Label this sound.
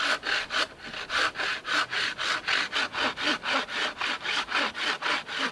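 bowsaw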